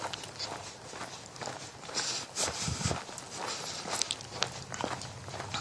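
A hiker's footsteps crunching along a dirt and gravel trail, a series of soft, irregular steps, with a brief low thump about halfway through.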